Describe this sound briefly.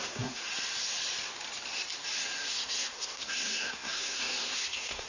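Tip of an acrylic paint marker rubbing across paper in a run of soft, uneven drawing strokes.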